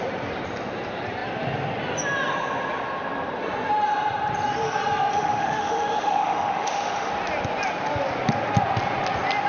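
Futsal match play on a wooden indoor court: the ball being kicked and bouncing, with two sharp kicks near the end, amid players' indistinct shouts echoing in a large sports hall.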